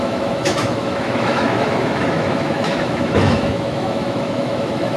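Railway station concourse ambience: a steady hum with a few short knocks or clatters, the loudest a little under three and a half seconds in.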